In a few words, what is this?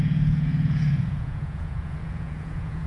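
vehicle engine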